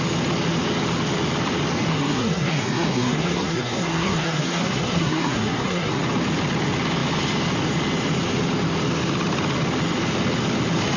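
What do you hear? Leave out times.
Turbine helicopter running with rotors turning: a steady rotor and engine noise with a high turbine whine.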